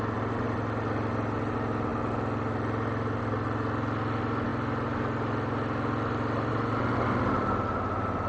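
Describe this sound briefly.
ATV engine running steadily at low speed.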